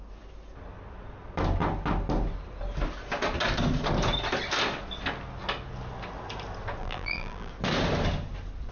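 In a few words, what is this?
door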